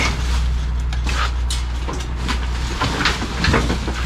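Boxes and household items being handled and shifted: irregular rustling, scraping and knocks, a cluster of louder ones a little past halfway, over a steady low hum.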